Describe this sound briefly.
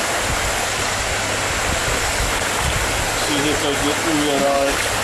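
Creek water running steadily over a shallow rocky riffle.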